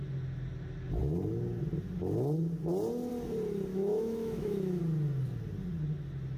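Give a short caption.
Infiniti G37's 3.7-litre V6 revved again and again through its muffler-deleted exhaust: short blips that rise and fall in pitch, some in quick pairs, with the engine idling steadily between them.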